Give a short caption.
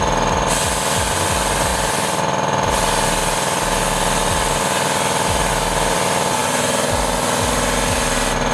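Compressed-air paint spray gun hissing as it sprays epoxy primer, the hiss dropping out briefly several times as the trigger is let go, over an air compressor running steadily.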